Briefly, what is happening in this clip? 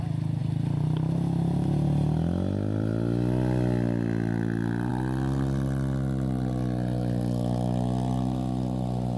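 Enduro dirt bike engine revving up and down as it rides through a shallow river, with water splashing off the wheels.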